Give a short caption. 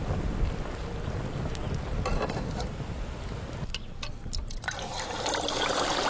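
Water trickling off a boiled, string-tied pork roll as it is lifted from the pot.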